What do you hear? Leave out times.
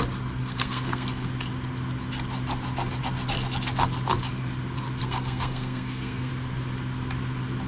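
Kitchen knife sawing along the backbone of a Korean rockfish to cut off a fillet: a repeated rasping scrape of the blade through flesh and rib bones, with short clicks against the plastic cutting board. A steady low hum runs underneath.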